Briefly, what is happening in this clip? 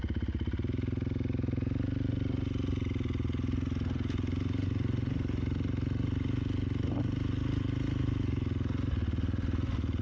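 Dirt bike engine running steadily, heard from on the bike as it is ridden at an easy pace.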